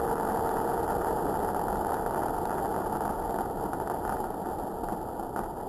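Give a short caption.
A steady mechanical hum fading out gradually.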